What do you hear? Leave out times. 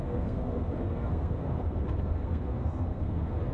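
Coach bus cruising along a highway, with a loud, steady low rumble of engine and road noise heard from the front of the bus.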